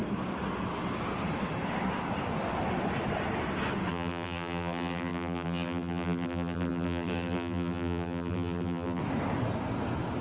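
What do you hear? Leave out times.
Double-stack intermodal freight train's well cars rolling steadily past on steel rails, a continuous heavy rumble and rattle of wheels and cars.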